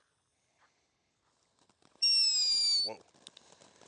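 Twitter Glitter fountain aerial firework going off: after a quiet fuse burn, a loud whistle with a slightly falling pitch about two seconds in, lasting under a second, then a spray of fast crackling sparks.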